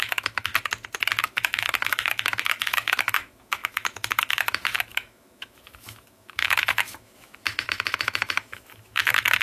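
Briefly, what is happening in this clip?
Fast continuous typing on a JRIS65 custom mechanical keyboard with TECSEE Neapolitan linear switches, PBTFans RIM PBT keycaps and a brass plate, fully dampened with the kit's foams and tape.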